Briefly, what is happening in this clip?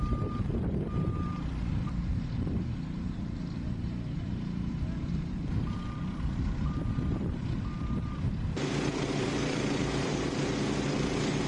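Telehandler's diesel engine running.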